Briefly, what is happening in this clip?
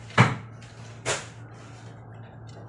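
Scattered clicks, knocks and clinks of a steel TV wall-mount bracket being handled.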